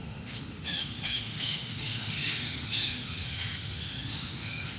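A young long-tailed macaque's high-pitched squeals: a quick run of short rising-and-falling squeaks about a second in, then further fainter squeaks.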